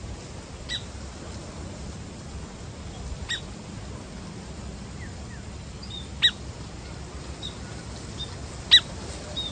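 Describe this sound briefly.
Sparrows chirping.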